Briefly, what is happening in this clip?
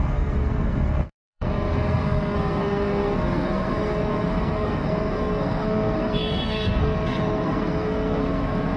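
JCB 3DX backhoe loader's diesel engine running steadily while the backhoe arm digs and lifts soil, with a steady hum from the machine.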